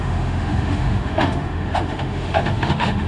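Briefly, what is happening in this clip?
A heavy diesel machine's engine running steadily, with scattered knocks over it.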